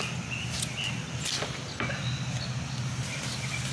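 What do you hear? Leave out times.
Plastic flower pots of mums being set down into a water-filled inflatable kiddie pool: a few sharp knocks and bumps.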